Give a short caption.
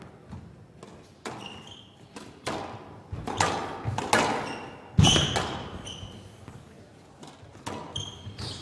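Squash rally on a glass show court: the ball cracks off the rackets and the walls at a fast, irregular pace, each hit echoing in the hall.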